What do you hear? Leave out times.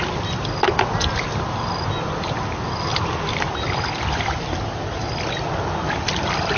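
Water sloshing and splashing as hands grope through a shallow, muddy ditch, with a few sharper splashes.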